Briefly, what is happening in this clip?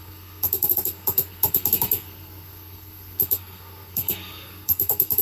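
Laptop keyboard typing in quick bursts of key clicks.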